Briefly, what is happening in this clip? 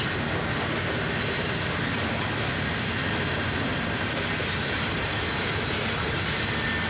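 Freight cars of a CN mixed freight train (boxcars, lumber cars and tank cars) rolling steadily past, a continuous noise of steel wheels on the rails.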